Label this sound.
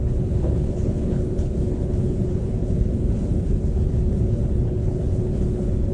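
room tone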